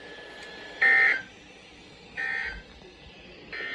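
Three short, shrill data bursts of the NOAA Weather Radio SAME end-of-message code from a weather radio's speaker, sent once the test message ends. They come about a second and a third apart, each fainter than the one before.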